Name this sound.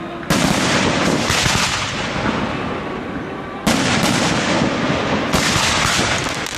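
fireworks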